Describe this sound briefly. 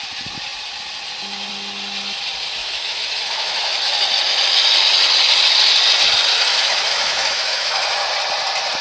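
Bassett-Lowke clockwork 0 gauge Flying Scotsman running with a goods train: the wound-spring motor whirring and the wheels and wagons rattling over the rails in a steady run.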